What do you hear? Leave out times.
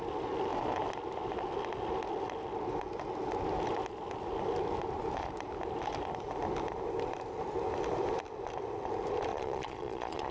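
Road bike rolling fast over rough, patched asphalt: steady rumble and wind noise with a constant run of small knocks and rattles from road vibration, heard through a handlebar-mounted GoPro.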